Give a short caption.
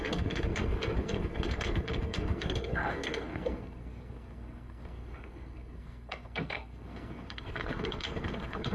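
Clicks and knocks of a bench-top milling machine being adjusted by hand.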